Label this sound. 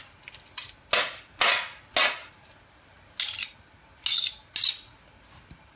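spoon on tray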